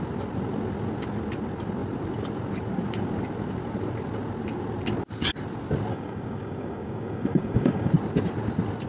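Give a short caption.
Close-up chewing of chow mein noodles, with scattered sharp clicks of a metal fork against a steel plate.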